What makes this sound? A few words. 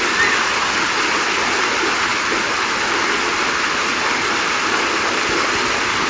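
hiss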